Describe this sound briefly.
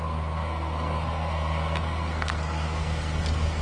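New Holland T7060 tractor's six-cylinder diesel engine running steadily under load while pulling a plough, a low drone that grows gradually louder.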